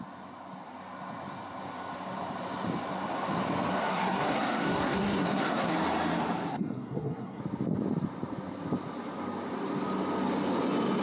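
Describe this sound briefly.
Passenger trains passing close by: a CrossCountry Voyager diesel multiple unit comes up and goes past with its underfloor engines running and its wheels on the rails.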